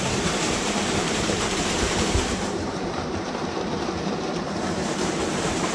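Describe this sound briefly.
Steady rush of a small waterfall pouring and splashing into a pool beside a rock cave.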